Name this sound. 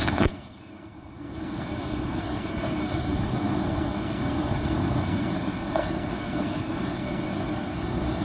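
ambient noise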